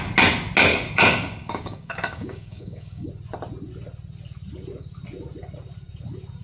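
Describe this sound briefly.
Hammer driving nails into small pieces of wood: two taps.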